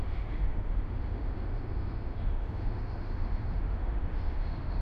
Cressingham Rd, Reading, UK - Reading Buddhist Priory Garden Ambience
Ten minute ambience of Reading Buddhist Priory's garden (Spaced pair of Sennheiser 8020s + SD MixPre6)